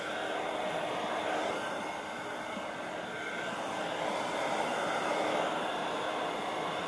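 Elgin sewing machine with its covers off, running steadily: its exposed mechanism gives a continuous mechanical rattle and hum.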